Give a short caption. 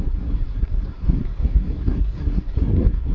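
Gusty wind buffeting the microphone through a furry windshield, a heavy uneven rumble that swells and dips with the gusts.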